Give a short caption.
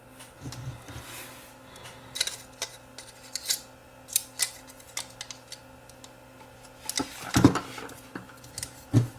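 Plastic and metal parts of a cassette deck's tape mechanism clicking and clattering at irregular intervals as they are handled and fitted together by hand.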